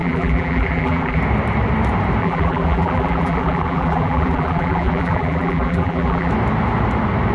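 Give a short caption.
Hokuriku Shinkansen train running at speed through a tunnel, heard from inside the passenger cabin: a steady, loud running noise.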